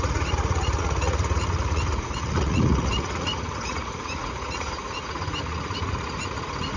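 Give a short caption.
Tractor diesel engine running steadily.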